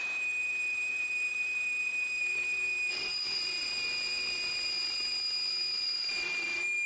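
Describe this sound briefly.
Cold start of a 4.6-litre single-cam V8 below freezing.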